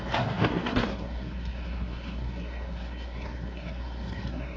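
A few short knocks or rustles in the first second, then small birds chirping repeatedly in short up-and-down notes over a quiet outdoor background.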